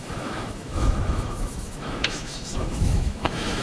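Chalk writing on a blackboard: faint scratching strokes, with two sharp taps of the chalk on the board in the second half.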